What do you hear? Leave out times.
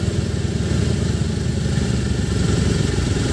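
Auto rickshaw engine running steadily under way, heard from on board, with road and traffic noise.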